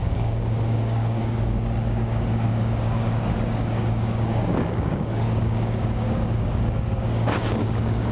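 Small plane's engine and propeller droning steadily inside the cabin, with rushing wind noise. Two brief knocks, one about halfway through and one near the end.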